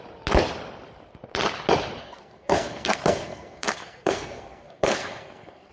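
Aerial fireworks going off in a rapid string: about a dozen sharp bangs, irregularly one or two a second, each trailing off in a short echo as shells launch and burst overhead.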